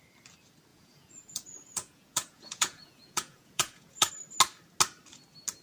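Hammer driving nails through plastic sheeting into a post: a steady run of about a dozen sharp strikes, roughly two a second, starting about a second in.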